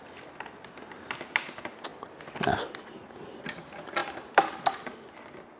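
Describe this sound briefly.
Irregular clicks, knocks and scrapes of a plastic two-gallon pump sprayer being handled: its pump head screwed on and a portable air pump's hose fitted to its valve.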